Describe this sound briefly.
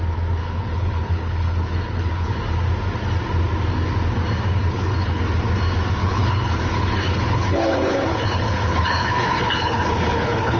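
BNSF diesel freight locomotives approaching and passing with a steady low engine rumble.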